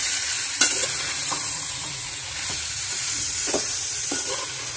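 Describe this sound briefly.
Chicken pieces with onions, bell peppers and green chillies sizzling in a metal pan while being stirred, with frequent short clicks and scrapes of the spoon against the pan.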